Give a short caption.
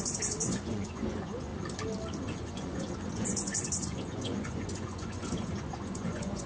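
Hummingbirds at a nectar feeder giving short bursts of rapid, very high-pitched chips. There are three clear bursts.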